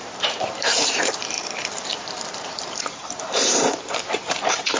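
Close-miked eating: a wet bite into a sauce-glazed grilled eel, then a loud slurp of saucy fried rice noodles a little past halfway, followed by quick, wet, clicking chewing.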